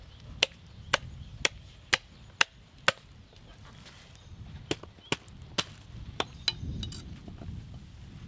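A knife chopping into a large trevally: seven sharp strikes about two a second, a short pause, then a few more uneven chops.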